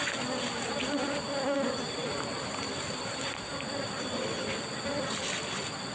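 Asian honeybees (Apis cerana) buzzing around their wild nest in a rock crevice, a faint wavering hum against a steady high-pitched insect drone. A few light clicks come through, the sharpest about three and a half seconds in.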